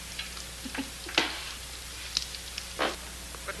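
Steady low hum and hiss from an old video-tape soundtrack, with a few brief faint sounds about a second in and again at three seconds.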